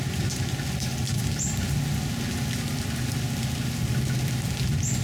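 Light rain pattering on wet pavement over a steady low hum. Near the end a puppy gives one short, high whine.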